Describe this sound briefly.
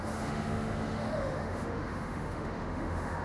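Steady low mechanical drone, engine-like, over even outdoor background noise, with a few faint clicks.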